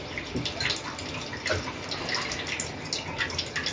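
Milk simmering in a steel pot of rice-flour dumplings: faint bubbling with scattered small pops.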